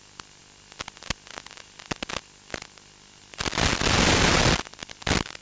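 Scattered crackles, then a loud burst of radio static about a second long starting about three and a half seconds in and a shorter one just after. This is interference on an analog FPV quadcopter video link as the signal breaks up.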